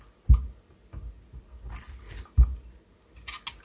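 Flat-blade screwdriver prying the bayonet ring off a Canon EF 70-200mm f/4 lens: three dull knocks of the handled lens, light scrapes and clicks between them, and a quick run of sharper metal clicks and scraping near the end.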